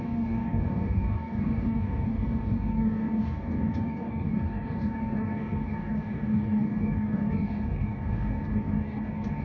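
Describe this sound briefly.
Running noise inside a coach of an electric Class 91-hauled express train on the move: a steady low rumble from the wheels and track under a constant electrical hum.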